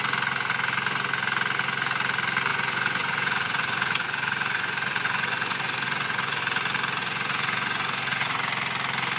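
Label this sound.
tiller engine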